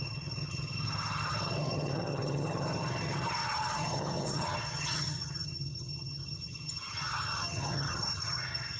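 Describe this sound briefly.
Insects singing in a steady, high-pitched drone, with stretches of soft, indistinct background noise rising and falling beneath it.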